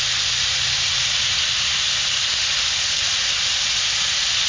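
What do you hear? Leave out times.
Rabbit pieces frying in canola oil in a hot cast-iron skillet over charcoal: a steady sizzle.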